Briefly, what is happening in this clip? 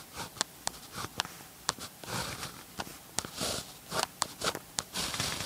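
Pen tip scratching on paper as Chinese characters are written stroke by stroke: quiet, short hissing strokes broken up by sharp little ticks.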